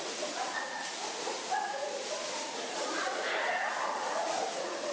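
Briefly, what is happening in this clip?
Plastic bags rustling and crackling as several people wave them through the air, under a group's overlapping chatter and laughter.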